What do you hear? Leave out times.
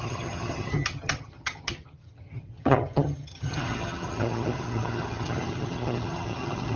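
Siemens front-loading washing machine starting its cycle: a sharp click.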